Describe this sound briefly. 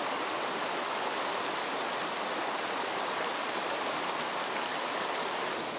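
Shallow mountain stream running over rocks and stony riffles: a steady rush of water.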